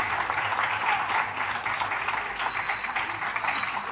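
A crowd applauding: many hands clapping in a dense, steady patter. A thin high whistle joins about one and a half seconds in and holds on.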